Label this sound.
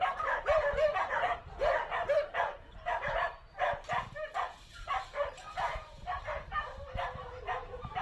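dog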